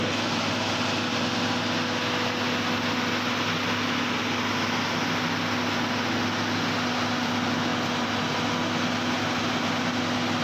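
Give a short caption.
Claas Jaguar 870 forage harvester running steadily under load while chopping maize, its engine and cutting and chopping gear making a loud, even machine noise with several steady tones.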